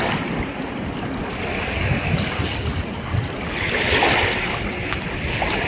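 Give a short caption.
Shallow sea water lapping and trickling among rocks at the shoreline, swelling louder a few times as small waves wash in.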